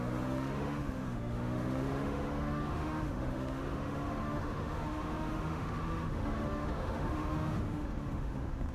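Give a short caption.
Motorcycle engine heard from onboard, accelerating hard through several upshifts, each climb in pitch cut short by a brief dip at the gear change.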